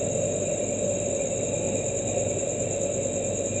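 Steady background hum with a continuous high-pitched whine running through it, unchanged throughout.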